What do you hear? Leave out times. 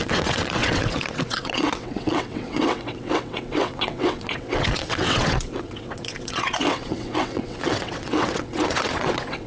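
Crunching and chewing of crisp chips close to the microphone, many short crunches in quick succession.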